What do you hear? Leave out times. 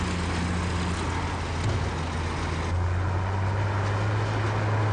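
Heavy construction machine's diesel engine running hard and steadily, its pitch stepping up and down several times as the engine speed changes, over a broad rumble.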